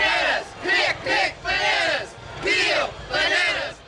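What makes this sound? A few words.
chanting group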